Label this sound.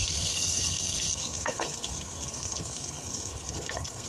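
frying pan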